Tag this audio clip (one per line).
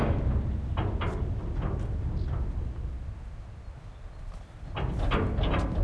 brick
fx
metal
sound
strange